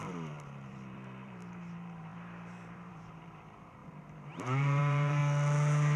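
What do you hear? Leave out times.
Electric motor and propeller of a Lanyu FPV Raptor RC plane whining, heard from the onboard camera.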